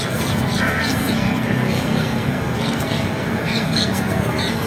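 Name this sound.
crow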